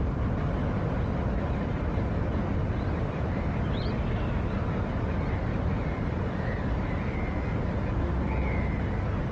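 Harbour ambience: a steady low rumble with faint, short bird calls now and then, more of them in the second half, and a brief rising chirp about four seconds in.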